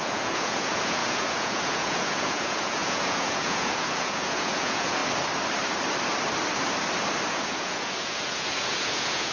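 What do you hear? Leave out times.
Waterfall pouring down over rock slabs: a loud, steady rush of falling water.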